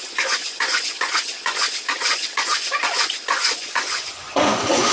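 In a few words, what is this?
sweeping water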